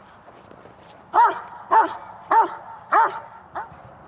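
Large dog barking five times at an even pace, about half a second apart, the last bark softer.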